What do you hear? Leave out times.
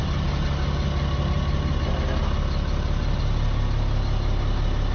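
1999 GMC C6500 truck's engine idling steadily.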